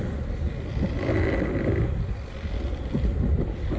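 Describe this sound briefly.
Skateboard wheels rolling fast over smooth laser-leveled concrete: a steady low rumble.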